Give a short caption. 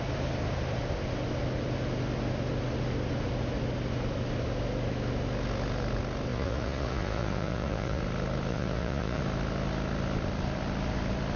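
2009 Harley-Davidson Crossbones' air-cooled V-twin running steadily at cruising speed.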